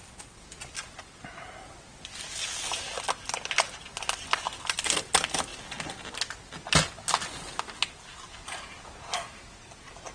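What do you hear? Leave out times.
Foil-lined paper wrapper of a hazelnut wafer bar crinkling faintly while the crumbly wafer is broken into pieces by hand.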